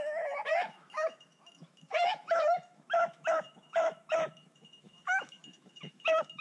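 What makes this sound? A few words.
dog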